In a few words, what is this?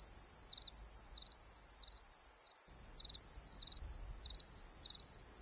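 cricket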